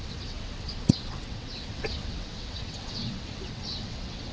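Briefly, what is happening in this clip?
Ducklings peeping: many short, high calls throughout over a low steady rumble.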